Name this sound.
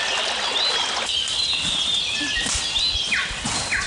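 stream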